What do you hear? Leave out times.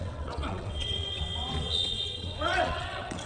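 A basketball bouncing repeatedly on a hard sports-hall court, with players' voices calling out indistinctly during play.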